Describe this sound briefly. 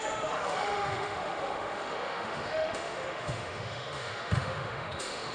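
Indoor volleyball rallies: the ball being struck and bouncing on a hardwood gym floor, with players' shouted calls and the echo of a large hall.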